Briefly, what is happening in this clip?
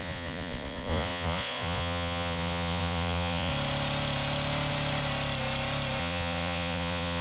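Gas chainsaw cutting into a large pine log. Its engine runs at high speed in long steady stretches, with the pitch falling and climbing back up several times.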